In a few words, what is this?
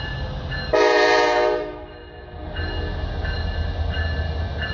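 train horn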